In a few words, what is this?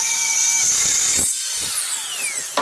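power tool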